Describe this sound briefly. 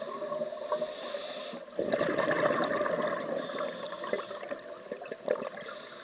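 Scuba diver breathing through a regulator underwater.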